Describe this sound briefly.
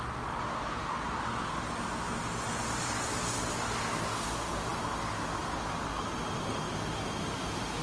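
Electric passenger train approaching along a station platform.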